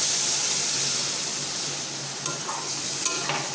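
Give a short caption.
Water poured into a hot aluminium kadai of frying pork hits the oil and sizzles loudly.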